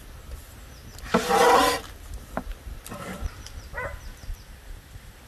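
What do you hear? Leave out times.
Large kitchen knife scraping across a wooden cutting board while cutting vegetables.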